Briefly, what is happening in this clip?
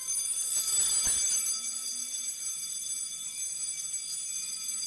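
Six-inch fire alarm bell (SUNS CB-6) ringing continuously and extremely loud, set off by a supervisory test from a key test switch.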